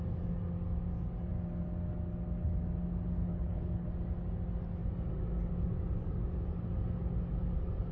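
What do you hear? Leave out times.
Mercedes A-Class heard from inside the cabin while driving: steady engine drone at constant revs over the rumble of tyres and road.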